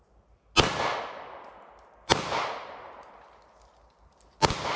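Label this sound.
pistol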